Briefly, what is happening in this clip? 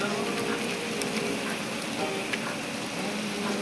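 Long N scale model freight train rolling along the track: a steady rushing hiss of many small wheels on the rails, with scattered light clicks.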